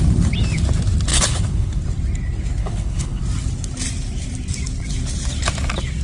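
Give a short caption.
Backyard hens foraging close by: scattered scratching and pecking clicks in dry twigs and leaf litter, with a few soft clucks, over a low rumble.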